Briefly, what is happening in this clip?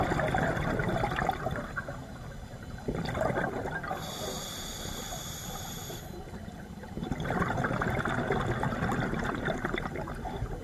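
A scuba diver breathing underwater through a regulator: a short hissing inhale.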